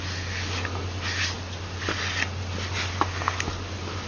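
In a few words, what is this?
cat brushing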